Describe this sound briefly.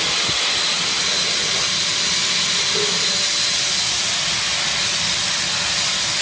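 Cheap ash vacuum cleaner running flat out.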